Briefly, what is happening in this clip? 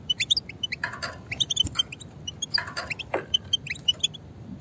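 A flock of European goldfinches twittering: fast runs of high chattering calls with short gaps between them.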